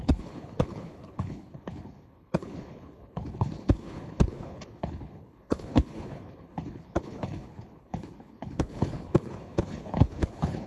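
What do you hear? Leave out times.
Fireworks display: rapid volleys of sharp bangs as aerial effects burst overhead.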